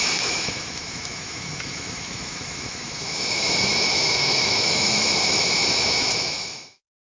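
Pressure lantern burning with a steady hiss. It grows louder about two and a half seconds in and fades out shortly before the end.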